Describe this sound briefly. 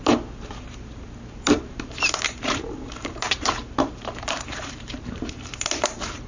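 Clear blue slime with micro beads being pressed, poked and stretched by hand, giving quick sticky pops and crackles as air bubbles burst.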